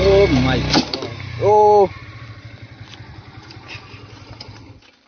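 Motorcycle engine idling with a steady low rumble, which drops away sharply about a second in. A fainter idle rumble goes on until it cuts off near the end, with a short shout about one and a half seconds in.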